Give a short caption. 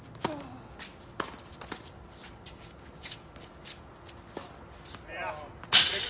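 Tennis balls struck by racquets during a doubles point on a hard court.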